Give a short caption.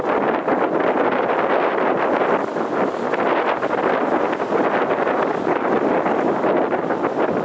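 Steady rushing of wind blowing across the microphone by the sea, with small constant flutters.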